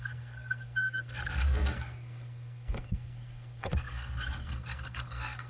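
Plastic toy car and boat trailer pushed by hand across a table top: small wheels rolling and scraping, with a few sharp knocks, over a steady low hum.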